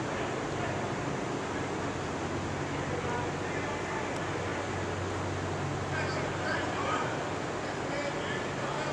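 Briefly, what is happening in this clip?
A steady rushing noise fills a large indoor practice hall.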